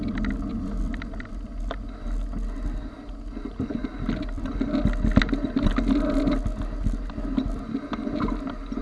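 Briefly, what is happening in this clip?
Mountain bike ridden along a dirt forest singletrack.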